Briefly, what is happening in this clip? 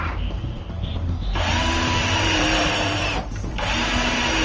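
Cordless drill driving screws through metal L clips into a plywood toe-kick board: four short runs of the motor in two pairs, each run rising in pitch as it starts.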